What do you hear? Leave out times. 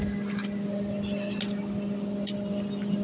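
Sparse, faint clicks of a metal spoon tapping and prying at an eggshell over a bowl, with a steady low hum beneath.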